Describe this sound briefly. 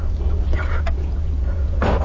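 A person eating ramen.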